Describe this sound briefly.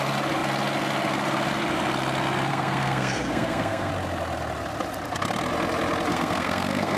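GAZ-66 off-road truck's engine running and revving while working through boggy ground.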